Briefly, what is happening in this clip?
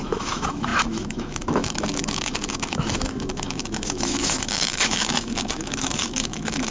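Foil wrapper of a 2007 Upper Deck Black trading-card pack being torn open and crinkled by hand.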